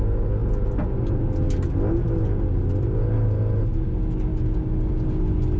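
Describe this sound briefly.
Car engine heard from inside the cabin on a track lap.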